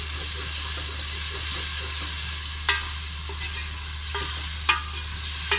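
Chickpeas in an onion-tomato masala sizzling in oil in an aluminium pot as a wooden spoon stirs them. A steady frying hiss, with about six sharp knocks of the spoon against the pot in the second half.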